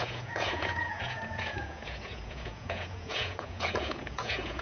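A rooster crows once about half a second in, a single held call of just over a second that falls slightly at the end. A few sharp clicks and scrapes follow as a spatula stirs banana slices in the pan.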